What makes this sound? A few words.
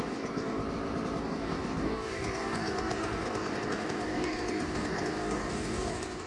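dirt bike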